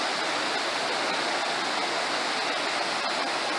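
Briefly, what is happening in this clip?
Düden Waterfall: several falls plunging into a pool, with rapids churning below, making a steady, unbroken rush of water.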